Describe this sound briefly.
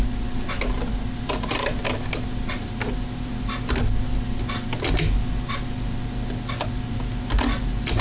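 Keys of a SafeType vertical keyboard being pressed slowly, one at a time, as irregular, isolated keystroke clicks with uneven gaps. This is halting, hunt-and-peck typing on a first attempt at the keyboard.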